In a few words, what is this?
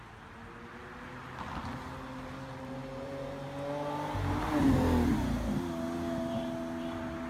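car engine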